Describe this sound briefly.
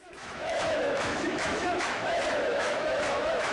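Large football crowd chanting in unison.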